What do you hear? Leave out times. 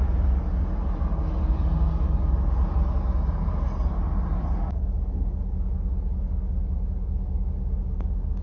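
Idling vehicle engine heard from inside the cab, a steady low rumble.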